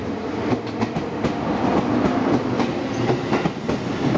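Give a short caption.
JR Kyushu 783 series electric express train pulling out of a station.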